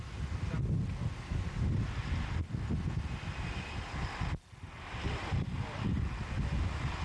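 Gusty wind buffeting the camcorder microphone, a rough low rumble that rises and falls, with a click and a short lull a little past halfway.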